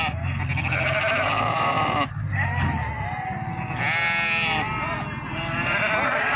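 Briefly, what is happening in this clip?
A flock of Sardi sheep bleating, with many short calls throughout, some of them overlapping.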